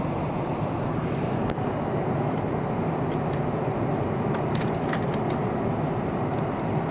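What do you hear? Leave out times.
Steady in-flight cabin noise of a Boeing 747-400, the even hiss of engines and airflow.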